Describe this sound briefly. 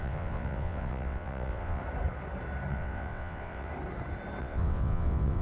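1995 John Deere 8400 tractor's six-cylinder diesel engine running with a steady low drone.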